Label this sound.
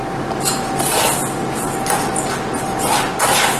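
spoon and bowl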